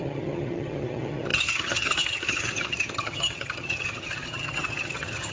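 Shot glasses filled with coloured liquid toppling into one another in a domino chain, a rapid, continuous glassy clinking that starts suddenly about a second in. Before that, only a low steady hum.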